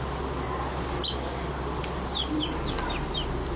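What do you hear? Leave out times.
Caged lovebirds giving short, sharp, high chirps, singly and in quick little clusters at irregular intervals, over a steady low hum.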